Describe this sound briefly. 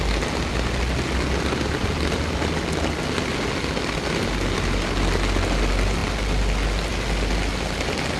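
Steady heavy downpour hissing onto a flooded park and wooden boardwalk during a typhoon.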